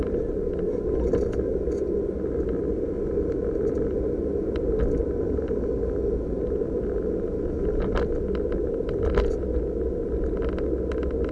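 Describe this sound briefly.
Cabin noise of a Suzuki Jimny JB23 on the move: its small three-cylinder turbo engine and tyre noise make a steady low drone. A few short knocks or rattles sound over it.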